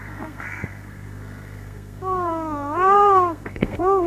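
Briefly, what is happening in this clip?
A baby crying in short, wavering whimpers.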